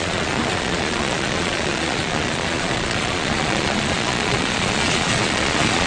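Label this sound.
rain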